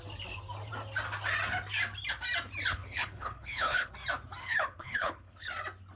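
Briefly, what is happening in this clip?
A flock of chickens.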